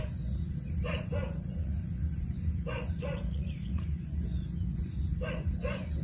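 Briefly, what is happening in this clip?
Outdoor riverside ambience: a steady low background with a thin, high, steady tone, and many short, irregular animal-like calls or clicks scattered throughout.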